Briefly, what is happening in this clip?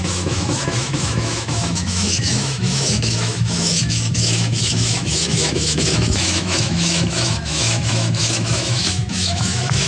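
Hand-sanding of a fiberglass boat deck with a sanding pad.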